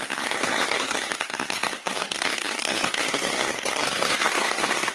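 Ground fountain firework spraying sparks: a dense crackling hiss that drops off sharply near the end.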